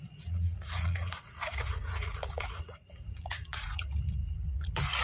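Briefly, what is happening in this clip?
Ladle stirring a sauce in an aluminium pot: irregular scrapes and clicks of the ladle against the pot, over a steady low rumble.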